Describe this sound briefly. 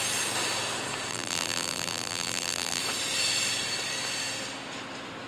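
Freight train's covered hopper cars rolling away on a curve, their wheels squealing in several steady high tones over the rumble of the train.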